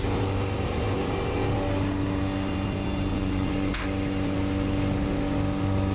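Stationary woodworking machine running, a steady motor hum and whir, with a single short click about three and a half seconds in.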